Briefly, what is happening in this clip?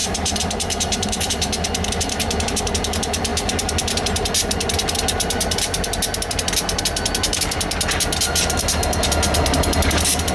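Pair of EMD GP35 diesel locomotives running as a slow freight train rolls past, with a steady low engine drone and fast, even clicking and rattling from the train.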